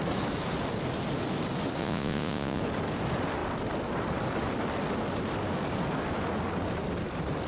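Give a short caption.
Small motor vehicle's engine running steadily while riding across the ice, with wind on the microphone.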